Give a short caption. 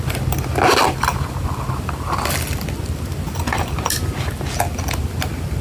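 Hands handling plastic containers and tipping small decorations into a glass dish.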